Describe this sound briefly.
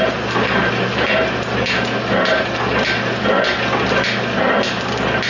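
Metal shaper taking a facing cut across the top of a cast aluminium dividing-head body.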